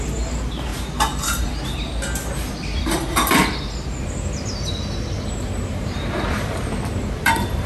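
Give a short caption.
Handling noises from outdoor cooking gear.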